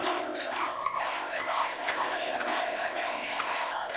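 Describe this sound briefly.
A crowd shouting and cheering.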